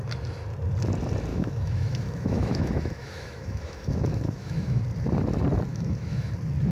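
Wind buffeting the microphone of a camera on a moving bicycle: a steady low rumble that swells in uneven gusts.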